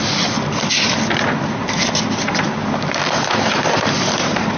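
Paper rustling as a school textbook and notebook are handled and their pages shifted: several short scratchy rustles, clustered about halfway through.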